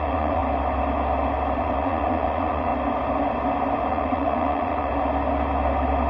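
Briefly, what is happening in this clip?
Bombardier Dash 8-Q200's twin Pratt & Whitney PW123 turboprop engines and propellers droning steadily inside the cockpit, with a low propeller hum under the engine and airflow noise.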